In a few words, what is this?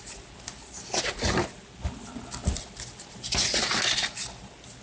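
paper pages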